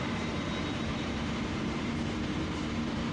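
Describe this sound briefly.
A Trenitalia E.402 electric locomotive and its coaches moving off.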